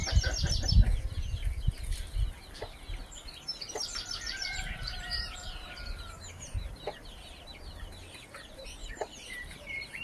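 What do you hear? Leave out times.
Domestic fowl calling in the background.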